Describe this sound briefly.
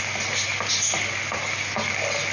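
Sliced onions sizzling steadily as they fry in hot oil in a pan, browning.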